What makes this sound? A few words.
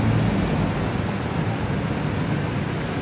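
impact wrench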